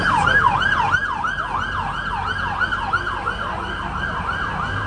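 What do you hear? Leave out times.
A siren in fast yelp mode.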